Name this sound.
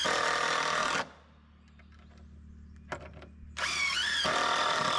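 cordless drill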